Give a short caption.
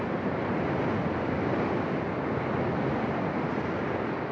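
Turbulent river water of a tidal bore rushing and churning in a steady wash of noise, with wind buffeting the microphone.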